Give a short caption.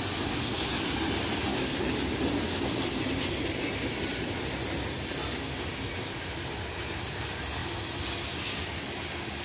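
Freight cars of a CSX freight train rolling past: a steady running noise of steel wheels on rail, with brief high wheel squeals now and then.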